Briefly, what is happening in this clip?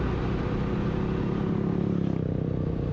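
Motorcycle engine running steadily while riding, over a constant rushing noise.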